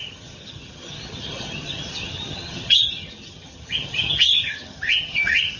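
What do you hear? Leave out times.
Caged red-whiskered bulbul singing: clusters of short, quick whistled notes that sweep up and down.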